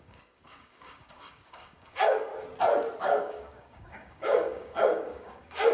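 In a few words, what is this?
dog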